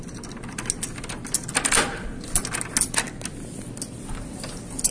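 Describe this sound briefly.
A bunch of keys jangling and clicking on and off, with a key being fitted to a door's lock cylinder.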